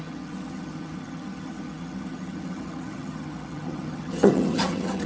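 Steady low hum of room tone, with two short light knocks near the end.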